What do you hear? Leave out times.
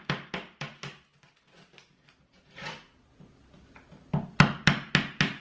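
Quick runs of knocks and taps from a screwdriver probing a plasterboard ceiling to locate the joists.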